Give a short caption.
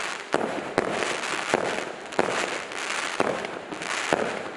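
Kimbolton 'Encore' 100-shot, 25 mm-calibre firework cake firing continuously.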